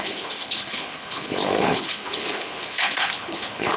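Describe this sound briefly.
Three-week-old French bulldog puppies playing and wrestling, making small whimpers and squeaks over a patter of paws and claws on a tiled floor.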